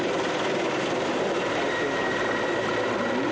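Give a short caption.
Mi-35 (Mi-24V) attack helicopter flying low and hovering, its two TV3-117 turboshaft engines and five-blade main rotor running loud and steady.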